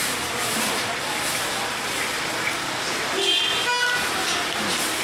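Steady street background noise with a brief vehicle horn toot about three seconds in.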